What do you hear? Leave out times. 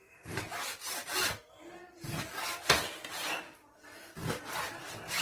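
Kitchen knife slicing raw veal liver on a plastic cutting board.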